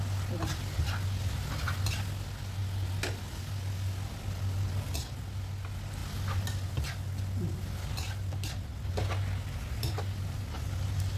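Chicken breast, onion and tomato sizzling in a nonstick wok while a spatula stirs them, with irregular clicks and scrapes of the spatula against the pan over the steady sizzle. A steady low hum runs underneath.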